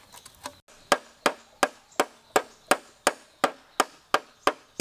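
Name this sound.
chopping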